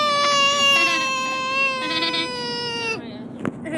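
A young child's single long, high-pitched wail, held for about three seconds and sinking slowly in pitch before it cuts off sharply, followed by a couple of short knocks.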